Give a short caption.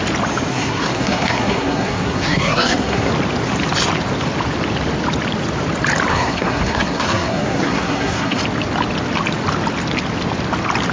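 Hot-spring water flowing and trickling steadily.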